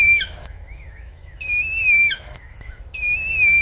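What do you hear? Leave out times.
Harpy eagle calling.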